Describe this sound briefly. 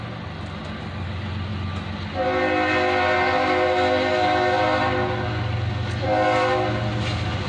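Diesel freight locomotive horn sounding the grade-crossing pattern as a CSX manifest train led by an ES44AH and an ES40DC approaches.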